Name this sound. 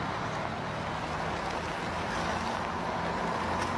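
truck engine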